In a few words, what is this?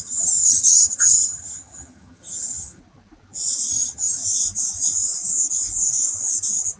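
touchscreen whiteboard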